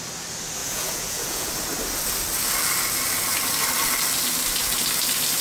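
Garden hose spraying water onto a car's underside, a steady hiss that grows a little louder about half a second in, rinsing off Simple Green degreaser.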